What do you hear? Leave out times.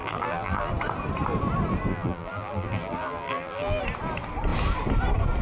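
Indistinct chatter of several people talking and calling out at once, with a few sharp clicks.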